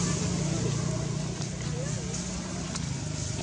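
Steady low engine hum, with faint distant voices or calls wavering above it.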